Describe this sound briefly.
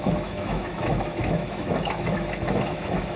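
Siemens Siwamat XS 1060 front-loading washing machine running its wash cycle, motor driving the drum as it turns the wet load.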